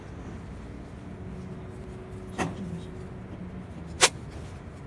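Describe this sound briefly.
Scattered sharp clicks and knocks of a twist mop's plastic and steel handle parts being handled and fitted together.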